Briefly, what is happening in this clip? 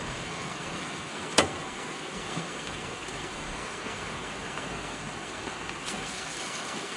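Steady hiss of falling rain.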